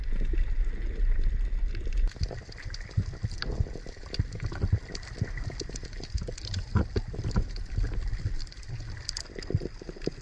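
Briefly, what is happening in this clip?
Underwater water noise recorded through a snorkeller's camera: a muffled, low rumble of moving water with many scattered clicks and crackles.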